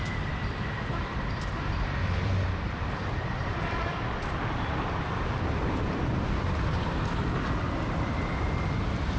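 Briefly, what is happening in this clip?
Street traffic: a steady wash of passing cars.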